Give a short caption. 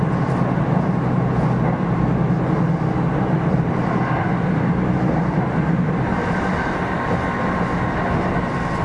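Running noise inside a Kintetsu 5211 series electric train's motor car Mo 5261 travelling along the line: a steady rumble of wheels on rail and traction motors at speed.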